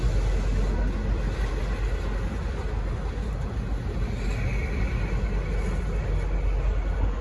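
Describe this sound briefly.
Passenger carriages of a departing diesel-hauled train rolling past at low speed: a steady rumble of wheels on rail.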